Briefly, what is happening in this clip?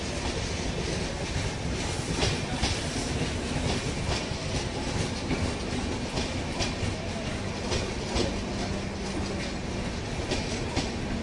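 Indian Railways express train's passenger coaches rolling steadily past on the next track: a continuous rumble of wheels on rail, with irregular clicks as the wheels cross rail joints.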